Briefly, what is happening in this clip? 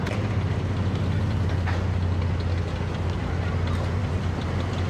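Engines and running gear of tracked armoured infantry fighting vehicles moving slowly past in a column: a steady deep engine hum, with a few sharp metallic knocks from the tracks.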